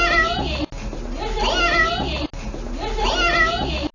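A young boy saying "meow" in a high, cat-like voice, three times. The same clip repeats in a loop about every second and a half, with a brief abrupt cutout between repeats.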